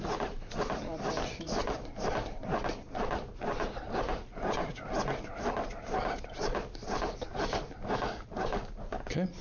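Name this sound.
CPR compressions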